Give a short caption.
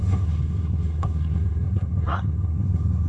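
The 1990 Dodge Grand Caravan's 3.3-litre V6 idling steadily.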